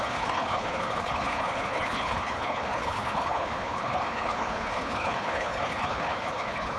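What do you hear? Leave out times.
G-scale model coal train of hopper cars rolling across a model truss bridge, the wheels on the rails making a steady rolling rumble.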